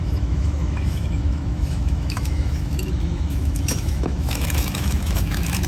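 Light clicks and knocks of metal parts being handled, then a small plastic hardware bag crinkling from about four and a half seconds in, over a steady low rumble.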